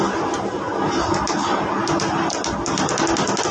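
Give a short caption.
Computer keyboard typing.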